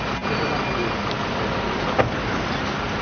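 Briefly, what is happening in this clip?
Steady rushing background noise.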